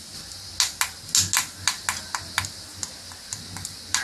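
A series of light, irregular plastic clicks and taps, about seven in all, from handling a cordless soldering iron and its bit against a hard plastic carry case.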